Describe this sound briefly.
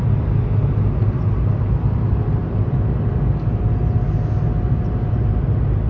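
Steady low rumble of a car ferry's engines and machinery.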